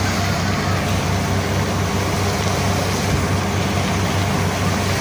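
Truck-mounted borewell drilling rig running steadily, its engine droning under the steady rush of air blasting water and rock cuttings up out of the bore: the bore has struck water.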